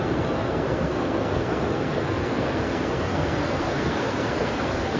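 Steady rushing of a small rocky stream flowing over riffles and a small cascade.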